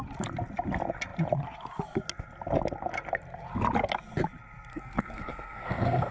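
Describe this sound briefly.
Sea water sloshing and gurgling, heard through a waterproof action-camera housing as it dips in and out of the water at a boat's swim ladder. Scattered sharp knocks and clicks run through it.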